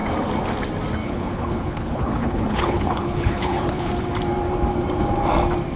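Wind buffeting the microphone and water washing along the hull of a small sailboat under way in light air, with a few light knocks and a faint drawn-out tone in the middle.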